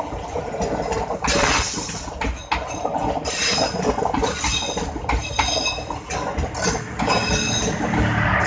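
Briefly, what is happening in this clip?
Passenger train coaches rolling past close by, their wheels clattering in an irregular run of clacks over the rail joints. Brief high squeals from the wheels cut in a couple of times.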